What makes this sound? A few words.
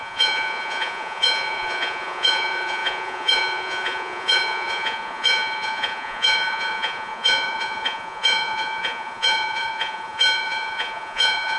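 crossing bell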